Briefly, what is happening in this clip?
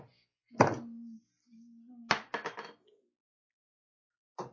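Wood and tools handled on a workbench.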